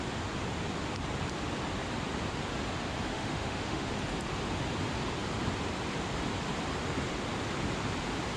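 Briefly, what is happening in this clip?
Rapids of a swollen, muddy river gushing over rocks: a steady rush of water that grows slightly louder.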